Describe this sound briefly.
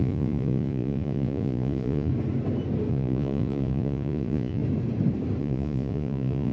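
Empty RJ Corman bulkhead flatcars of a freight train rolling past, a steady noise of wheels running on the rails.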